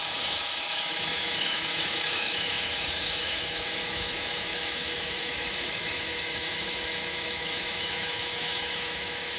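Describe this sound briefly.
Power saw cutting through the heavy metal top of a garbage truck's body: a steady, high grinding hiss over a whining motor tone.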